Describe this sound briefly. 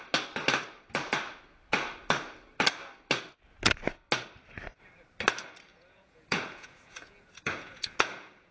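Gunshots from several firearms, pistol and rifle among them.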